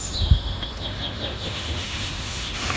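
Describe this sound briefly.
Gloved hands rubbing walnut stain into the wooden lid of a sewing machine case, a soft scuffing rub with an occasional knock on the wood.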